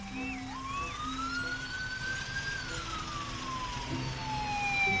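Police siren wailing in long slow sweeps: the pitch climbs for about two seconds, then sinks for about three, jumping back up before and after each sweep.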